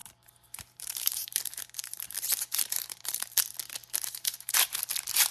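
Foil wrapper of a trading-card pack crinkling and tearing as it is pulled open by hand, a dense irregular crackle starting about half a second in, after a single light knock.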